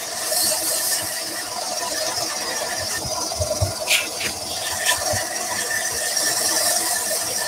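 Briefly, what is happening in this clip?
Abrasive paper held against a small wooden workpiece spinning on a wood lathe, a steady hiss of sanding over the lathe's faint steady whine.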